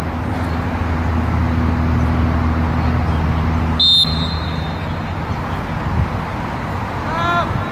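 One short, sharp referee's whistle blast about halfway through, the loudest sound here. Under it, a low steady engine hum fades out soon after, and a short shout comes right at the end.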